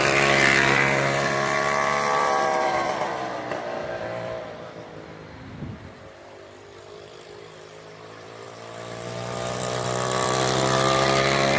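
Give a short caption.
Two-stroke golf cart engine running as the cart drives.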